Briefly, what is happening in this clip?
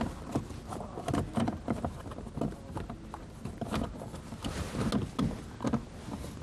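A plastic lower dash panel being slid up and pushed into place by hand. Irregular scraping and rubbing of plastic on plastic.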